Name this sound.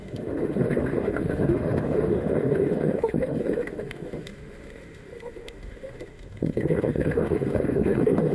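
scuba bubbles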